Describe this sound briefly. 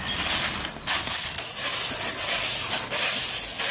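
Pebbles crunching and clattering in many quick rattles as hands dig into a gravel bed, with birds chirping in the background.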